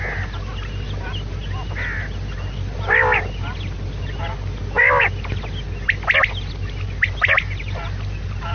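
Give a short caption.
Female common quail calling.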